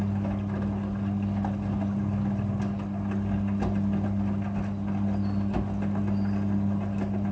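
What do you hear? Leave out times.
Midea front-loading washing machine tumbling wet laundry in its drum: a steady motor hum with the clothes tumbling and knocking inside.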